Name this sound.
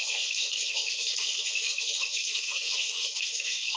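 water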